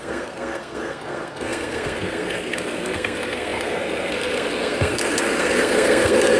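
A Lionel Hallow's Eve O gauge toy steam train running along its track: a rhythmic pulse of about three beats a second, then a steadier rumble with a few clicks that grows louder toward the end as the train comes close.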